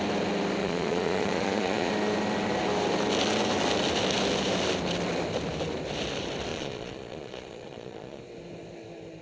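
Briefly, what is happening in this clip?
Ski-Doo REV XP Summit snowmobile's two-stroke engine running under way on snowy trail.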